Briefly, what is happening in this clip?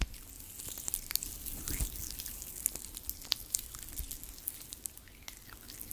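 Oiled hands in a face-massage motion, giving soft, irregular wet squishes and sticky crackles.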